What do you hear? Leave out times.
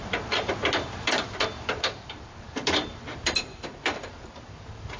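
Irregular metallic clicks and knocks of hand tools working on air line fittings on a semi truck's frame, coming in short clusters of quick clicks.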